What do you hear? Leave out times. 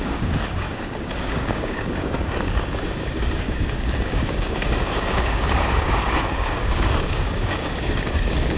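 Alpine skis sliding and scraping over a groomed corduroy piste in a continuous rush, with wind rumbling on the microphone.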